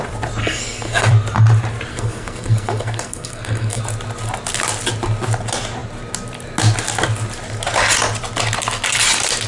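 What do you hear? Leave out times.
Foil wrapper of a trading card pack crinkling and crackling irregularly as it is handled and torn open.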